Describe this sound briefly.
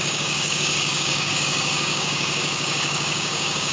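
Band sawmill running steadily, its blade sawing through timber on the carriage.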